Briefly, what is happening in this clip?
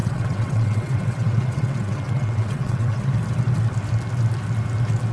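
Chicken liver and broccoli in sauce simmering in a nonstick pan: faint, steady bubbling and light crackling over a low steady hum.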